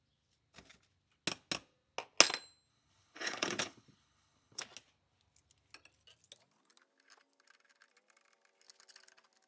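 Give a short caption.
Hand tools clinking and knocking against a bench grinder's metal shaft and guard as it is taken apart.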